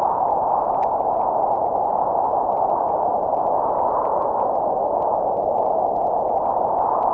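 A steady, even rushing drone, mid-pitched and unchanging throughout.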